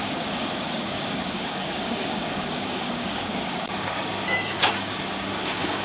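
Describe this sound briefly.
Steady electric-motor hum of a small vertical hydraulic waste baler's power unit.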